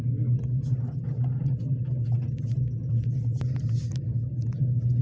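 Passenger train running along the track, heard from inside the carriage: a steady low rumble of wheels on rails with many short, irregular clicks and knocks over it.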